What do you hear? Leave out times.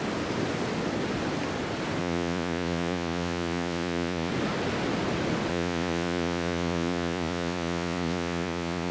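Ocean surf on a sandy beach: a continuous rush of breaking and washing waves, swelling gently in loudness now and then.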